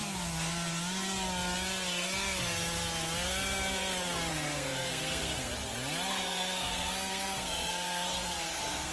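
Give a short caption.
Gasoline chainsaw cutting into a large tree trunk while felling it, running under load.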